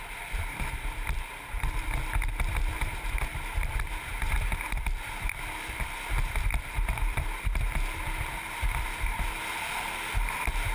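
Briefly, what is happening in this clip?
Honda CRF450X dirt bike's single-cylinder four-stroke engine running under way, heard through heavy wind buffeting on the camera microphone.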